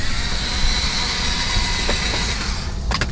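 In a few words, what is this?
power drill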